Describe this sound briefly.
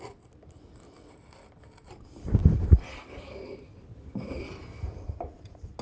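Veritas router plane taking small passes across a wooden half-lap cheek: short, irregular scraping strokes of the blade shaving the wood, mixed with light clicks. A few louder knocks come through.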